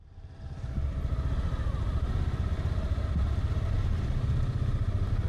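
Motorcycle engine running as the bike is ridden along, a steady low rumble that fades in over the first second.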